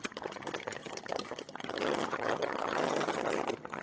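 Large plastic bag of Purina puppy food crinkling and crackling as it is handled right against the phone, a dense run of sharp crackles that is loudest in the second half.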